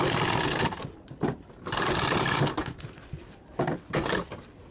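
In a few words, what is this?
sewing machine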